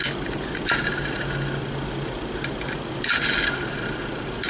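Shimmed spur and sector gears of an airsoft gearbox turned by hand in the metal shell. Very quiet: a faint low whir with a few light metallic clicks. The quietness is the sign of good shimming, with only the gear teeth meeting and no rubbing or knocking.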